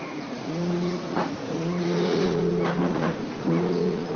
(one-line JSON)
{"title": "Estrada do Chapadão, Canela - RS, 95680-000, Brasil - Monkeys and birds in the Chapadão, Canela", "date": "2019-07-18 08:15:00", "description": "Recorded on the Chapadão road, rural area of Canela, Rio Grande do Sul, Brazil, with Sony PCM-M10 recorder. The predominant sound is of monkeys known as bugios. Also heard are birds, dogs and chainsaws. #WLD2019", "latitude": "-29.42", "longitude": "-50.80", "altitude": "471", "timezone": "America/Sao_Paulo"}